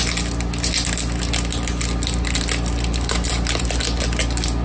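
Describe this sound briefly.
Foil wrapper of a Pokémon trading-card booster pack crinkling and tearing as it is opened by hand.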